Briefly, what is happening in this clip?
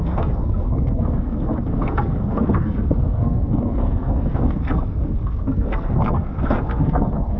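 Wind buffeting the microphone over water sloshing and splashing against the hull of an outrigger canoe on choppy sea.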